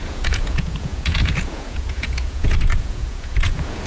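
Computer keyboard keystrokes in short, irregular runs, typing in a six-character hex colour code, over a faint low hum.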